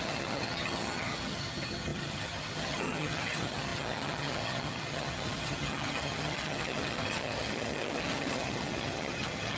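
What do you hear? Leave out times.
Freight cars of a passing train rolling by.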